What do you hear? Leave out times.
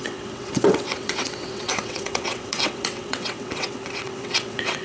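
Small metallic clicks and scrapes of a case-back wrench and watch case shifting in a plastic-pinned case holder while the back of a Seiko quartz chronograph is opened. The clicks are irregular.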